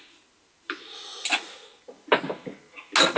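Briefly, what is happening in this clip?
Scattered faint clicks and short rustles close to a microphone, about half a dozen at uneven intervals, with silence between them.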